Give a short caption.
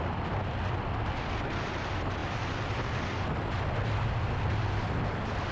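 Loud wind rushing and buffeting over the microphone of a skier's camera at speed, over the hiss and scrape of skis on groomed snow.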